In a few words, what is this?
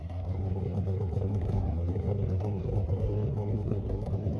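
car engine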